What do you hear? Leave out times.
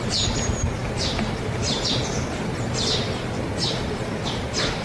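Small songbirds calling.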